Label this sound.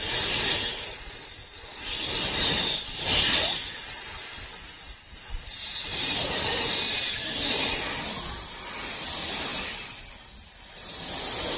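hiss sound effect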